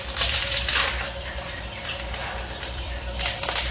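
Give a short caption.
A foil trading-card booster pack being torn open and the cards worked out of it.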